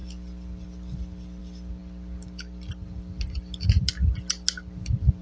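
Small clicks and soft taps of a paintbrush dabbing and mixing paint on a palette, gathering in the second half, over a steady low hum.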